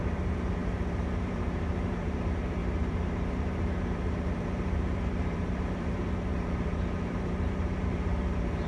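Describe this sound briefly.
VRE diesel locomotive running at a station with a steady engine rumble that grows louder.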